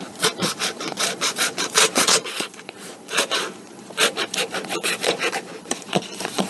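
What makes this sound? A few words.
cardboard box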